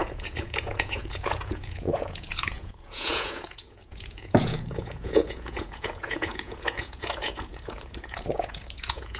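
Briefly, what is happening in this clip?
Close-miked chewing of fried sweet and sour pork and black-bean-sauce noodles, with many small wet mouth clicks.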